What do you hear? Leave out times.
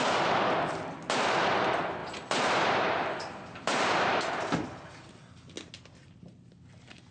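Gunshots on an indoor shooting range.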